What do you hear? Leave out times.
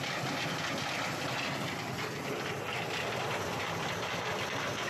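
Motorised maize sheller running steadily while corn is fed through it: a loud, dense mechanical noise of the engine and the shelling drum.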